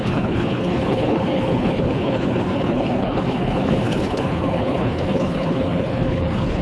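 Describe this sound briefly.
Steady rushing hum of car wash machinery and moving air as the car leaves the touchless wash, with a faint steady whine over it.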